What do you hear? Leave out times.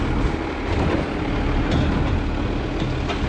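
Autocar Xpeditor side-loading garbage truck running steadily while its automated arm lifts and empties a cart, with clatter and a few sharp knocks from the arm and cart.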